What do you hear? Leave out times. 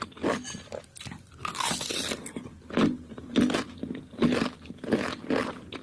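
Crunching and chewing of firm green mango slices, bitten and chewed in a steady rhythm close to the microphone.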